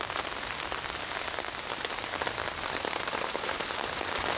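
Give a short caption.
Steady rain, with many separate drops ticking sharply over the even hiss of the downpour.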